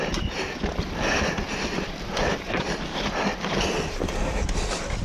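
Downhill mountain bike running fast over rocky dirt: tyres on dirt and stones, with the frame, chain and suspension rattling and knocking at every impact.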